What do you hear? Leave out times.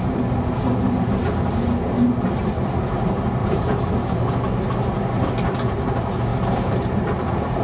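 ČD class 854 diesel railcar under way, heard from inside the driver's cab. A steady diesel engine drone sits over the rumble of wheels on rail, with scattered sharp clicks as the wheels cross rail joints and points.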